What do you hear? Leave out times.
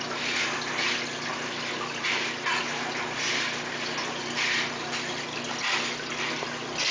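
Aquarium filter running.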